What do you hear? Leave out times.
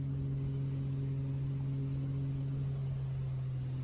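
Tow boat's engine pulling hard as it hauls a wakeboarder up out of the water.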